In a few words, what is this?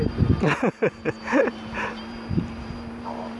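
aircraft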